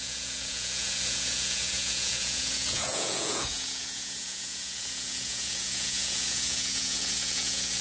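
Carpet-extraction vacuum pulling through a Water Claw tool pressed into the carpet under a person's weight: a steady high suction hiss as urine and water are drawn out of the carpet pad, with a brief louder rush about three seconds in.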